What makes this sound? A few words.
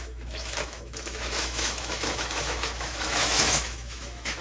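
packaging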